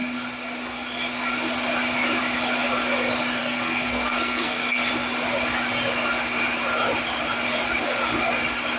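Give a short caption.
Ninja countertop blender motor running on a timed program, mixing pie dough as ice water is added until the dough comes together.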